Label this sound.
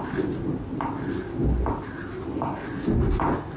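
colouring on paper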